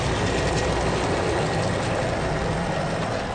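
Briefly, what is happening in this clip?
Model railway locomotive running along the track with a string of coaches, its small electric motor humming and the wheels rumbling on the rails.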